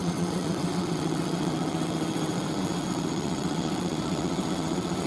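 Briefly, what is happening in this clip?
Hoover A3060 front-loading washing machine's motor and drum spinning at a steady speed.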